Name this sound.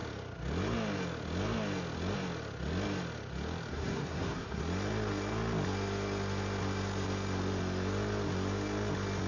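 scooter engine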